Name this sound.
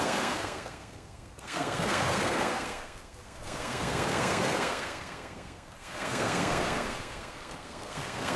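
surf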